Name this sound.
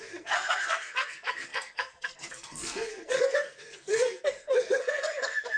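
laughter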